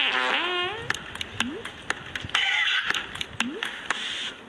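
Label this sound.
fart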